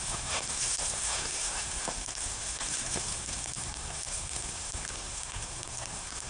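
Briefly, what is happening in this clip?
Marinated meat sizzling on a wire grill grate over campfire coals.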